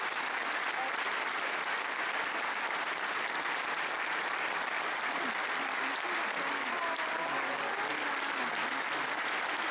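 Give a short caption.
Long, steady applause from a large standing crowd, with voices mixed in among the clapping.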